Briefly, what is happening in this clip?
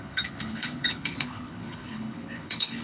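Metal spoon clinking and scraping against a ceramic bowl while scooping marinade, in four short clusters of sharp taps.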